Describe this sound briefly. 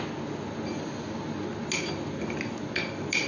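Steel spoon stirring gram flour and water into a batter in a small glass bowl, clinking against the glass.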